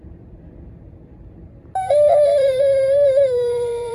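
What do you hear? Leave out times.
A young girl crying aloud.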